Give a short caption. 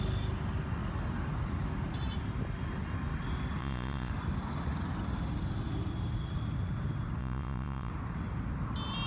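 Heavy road traffic: cars and motorcycles passing close by with a constant low rumble of engines and tyres. Vehicle horns honk several times through it, mostly short toots.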